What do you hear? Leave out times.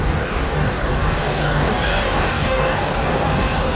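A train running on the tracks.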